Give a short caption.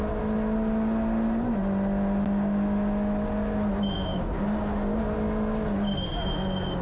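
Fiat 2.0-litre twin-cam 8-valve four-cylinder engine in a Lada VFTS rally car, heard from inside the car. It is driven hard through the gears.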